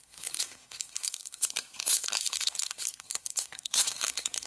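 A sealed 1999 Bowman baseball-card pack's wrapper being crinkled and torn open by hand: a continuous run of sharp crackles, loudest about four seconds in.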